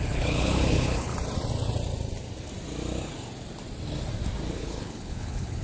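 Dual-sport motorcycle engine running, louder for the first two seconds or so, then quieter and steady.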